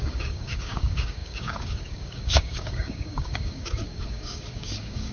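Plastic clicks and handling noise as a pole is pushed and twisted into a solar animal repeller's housing, with one sharp click about two and a half seconds in, over a low rumble.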